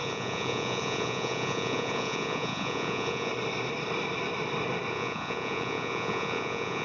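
Freight train's tank cars rolling past steadily: continuous wheel-on-rail noise with a steady hum that drops out briefly twice.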